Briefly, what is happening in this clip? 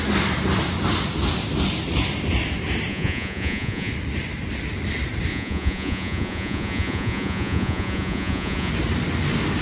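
Canadian Pacific welded-rail train cars rolling past at close range: steady wheel-on-rail rumble with a regular, rhythmic clatter of the wheels.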